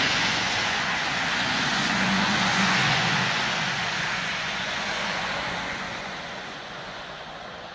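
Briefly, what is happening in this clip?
Rolling-highway freight train, lorries riding on low-floor wagons, passing close by.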